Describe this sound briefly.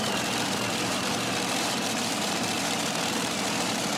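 Supercharged V8 engines of a modified pulling tractor running loudly at a warm-up idle, the pitch shifting a few times as the throttle is worked by hand.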